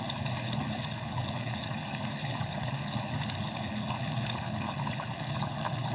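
Spaghetti boiling in a pot of water and being stirred with a utensil: a faint, steady bubbling, with a small click near the end.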